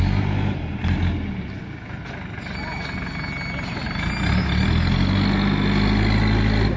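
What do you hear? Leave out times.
Heavy diesel machinery engine running at a steady speed.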